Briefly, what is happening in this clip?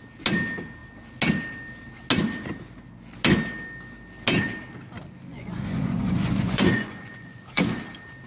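Sledgehammer striking the back of a halligan bar, driving its adze into the hinge side of a steel door.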